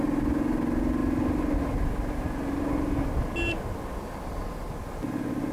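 Royal Enfield Thunderbird X single-cylinder engine running steadily under way. Its note fades for about two seconds past the middle, then picks up again. A brief high tone sounds about three and a half seconds in.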